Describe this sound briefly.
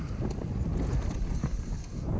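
Steady wind rush on a GoPro's microphone as a downhill mountain bike runs fast over a dirt trail, with tyre noise on the loose dirt and scattered small knocks and rattles from the bike.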